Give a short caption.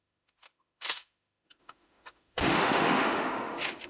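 Three blasts from a Mossberg 500 12-gauge pump shotgun.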